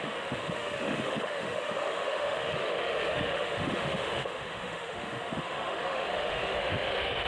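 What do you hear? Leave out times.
Jet airliner engines running, a continuous rushing noise that steps abruptly in level a few times. Gusts of wind thump on the microphone throughout.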